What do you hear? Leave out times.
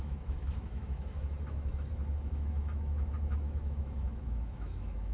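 Shuttle bus under way: a steady low rumble of engine and road.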